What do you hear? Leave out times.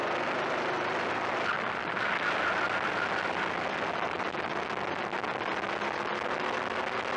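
Onboard sound of a racing kart's engine being driven hard around a track, its note slowly climbing along the straights and dropping away into the corners, under a steady rush of wind on the microphone.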